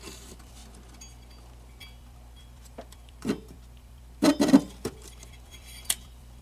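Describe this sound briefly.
Light clicks and plastic handling noises of zip ties being fitted to hold a filter capacitor on a circuit board.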